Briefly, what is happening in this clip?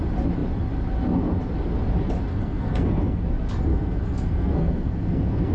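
Running noise of an EMU1200 Tze-Chiang electric multiple unit at speed, heard from inside the car: a steady low rumble with scattered faint clicks of the wheels over the rails and a faint steady whine.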